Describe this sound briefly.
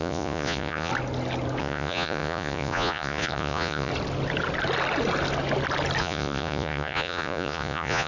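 Water lapping and dripping around a kayak's hull, with irregular small splashes and trickles, over a steady low hum.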